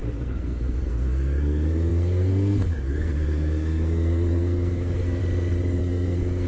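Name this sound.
motorcycle engine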